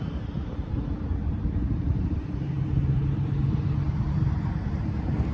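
Low, steady rumble of a running vehicle engine with a faint steady hum, and one sharp click near the end.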